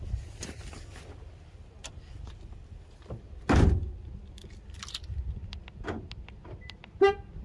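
Honda Element's door slammed shut about halfway in, amid small clicks and handling of gear, then a short horn chirp near the end as the car is locked with its key fob.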